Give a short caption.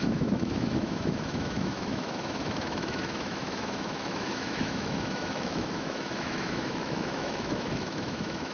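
A helicopter running on the pad at close range, its rotor turning, a steady loud whirring.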